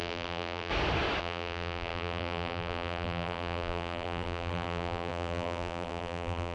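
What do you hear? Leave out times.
British Airways Airbus A380 on final approach.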